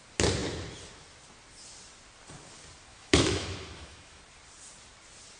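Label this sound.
breakfall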